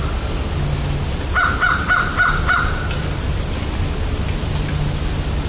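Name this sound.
animal call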